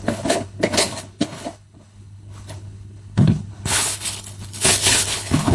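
Hard objects knocking on a stainless-steel counter a few times, then, from about three and a half seconds in, plastic wrapping rustling and crinkling as a taped, plastic-wrapped food container is handled.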